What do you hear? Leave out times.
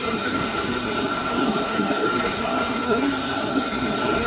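Steady hum and hiss of a ZTE telecom power cabinet running, with several fixed whining tones, typical of its rectifier cooling fans.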